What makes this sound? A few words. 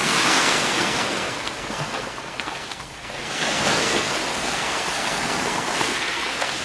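waves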